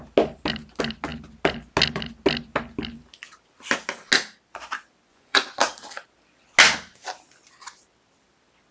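Rubber stamping on a tabletop: quick repeated taps, about four a second, of a stamp being inked on an ink pad, stopping about three seconds in. A few separate, louder knocks follow, the loudest a little after six seconds in.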